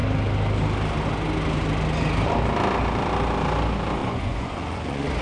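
Nissan N15 Pulsar's SR20VE four-cylinder engine running steadily at low revs.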